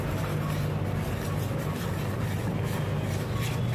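Wire whisk stirring wet gram-flour (besan) batter in a stainless steel bowl: faint scraping and light irregular clicks of the wires against the steel, over a low steady hum.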